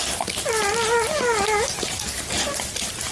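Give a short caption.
Newborn Weimaraner puppies squeaking and whining in short, wavering, high-pitched cries, in three bouts.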